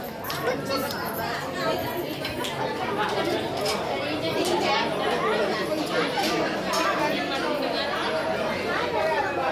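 Indistinct chatter of several people talking at once, voices overlapping throughout.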